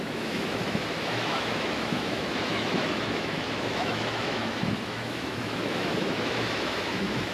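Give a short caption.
Baltic Sea surf washing onto a sandy beach: a steady rush of breaking waves that slowly swells and eases, with wind.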